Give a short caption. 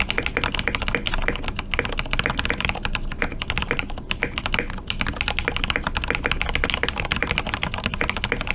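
Continuous fast typing on a gasket-mounted Gemini TKL custom mechanical keyboard with a carbon fiber plate, lubed Cherry MX Speed Silver linear switches and tall-profile MG Wahtsy keycaps. It gives a muted, deep keystroke sound, with a couple of brief pauses.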